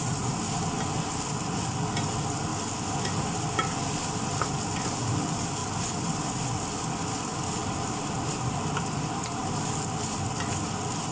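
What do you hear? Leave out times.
Rice frying in a nonstick wok, sizzling steadily as a wooden spatula stirs and scrapes through it, with scattered light taps of the spatula against the pan.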